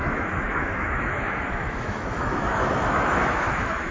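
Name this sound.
surf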